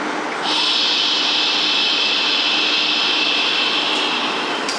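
A steady, loud rushing noise. Its upper hiss drops away for about half a second at the start and again near the end, while a lower rush carries on underneath.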